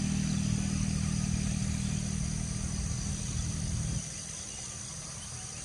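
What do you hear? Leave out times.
Outdoor rural ambience.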